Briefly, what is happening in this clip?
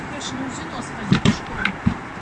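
Footsteps pushing through tall grass and undergrowth on a steep descent.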